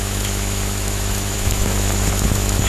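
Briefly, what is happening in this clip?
Steady electrical mains hum and hiss picked up by the recording microphone.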